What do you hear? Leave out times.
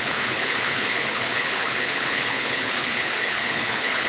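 Coshare Essence Ring hair dryer running steadily: a continuous rush of blown air with a steady high whine from its motor.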